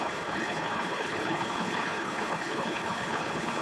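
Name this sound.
torch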